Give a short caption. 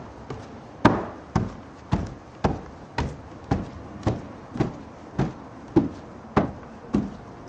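Footsteps going up wooden stairs.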